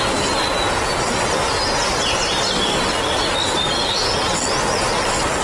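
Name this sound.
bird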